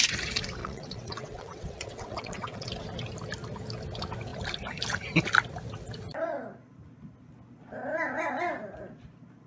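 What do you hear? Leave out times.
A sequence of dog sounds. It opens with a husky's falling, howl-like call. A long stretch of irregular scuffling and rustling noise follows.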